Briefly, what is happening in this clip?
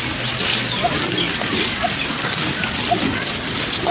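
Sickle cutting napier grass: irregular sharp snaps of stalks being cut and broken, with the swish and rustle of the leaves.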